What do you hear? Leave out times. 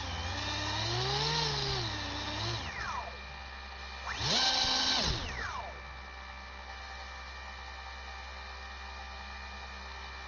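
Salvaged quadcopter motors spinning propellers on a homemade airboat, whining up in pitch in four throttle bursts, each winding back down. The first burst is the longest, the third wavers up and down in pitch, and the last is short and loud. A faint steady hum runs between the bursts.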